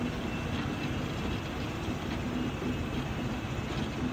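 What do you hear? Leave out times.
Class 73 electro-diesel locomotive running on its diesel engine, heard from the cab side window.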